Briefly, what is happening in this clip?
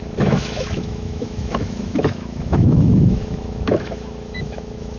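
Small fishing boat at sea: a steady low hum with irregular knocks and thumps.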